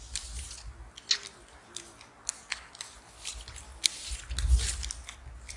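Playing cards being dealt and handled over a cloth mat: a run of short, sharp, irregular snaps and clicks as cards are flicked down and sorted in the hand, with a brief low rumble about four and a half seconds in.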